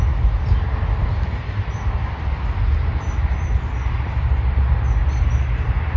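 Outdoor background noise: a steady low rumble with short, high bird chirps scattered throughout.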